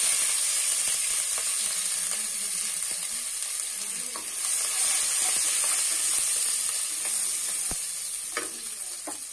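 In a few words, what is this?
frying food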